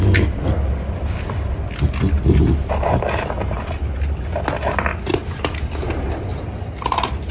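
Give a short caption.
Raccoons, a mother and her kits, at close range, chewing and scuffling. Many small clicks and scratches are scattered throughout, with a few soft calls passing between them.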